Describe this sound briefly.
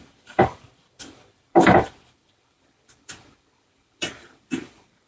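Spatula scraping and knocking against a nonstick pan while stirring roasting semolina, about a dozen separate strokes at irregular intervals.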